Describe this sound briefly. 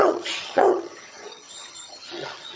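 A dog barking repeatedly: about a dozen short barks in uneven runs.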